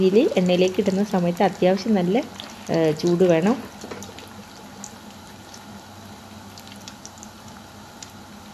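Chicken doughnuts deep-frying in a pan of hot oil: a steady sizzle with faint crackles, heard under a voice for the first four seconds or so and on its own after that.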